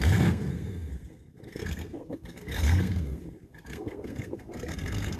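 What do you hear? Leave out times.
The boat's 5.7-litre inboard V8 engine running.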